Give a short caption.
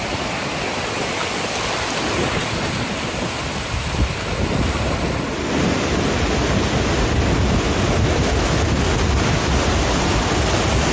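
Ocean surf breaking and washing in the shallows, a steady wash of water.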